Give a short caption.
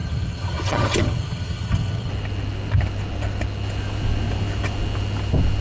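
Scattered sharp clicks and light knocks of small metal parts and tools being handled during the repair of a power drill, a few single ones and a few close pairs, over a steady faint hum.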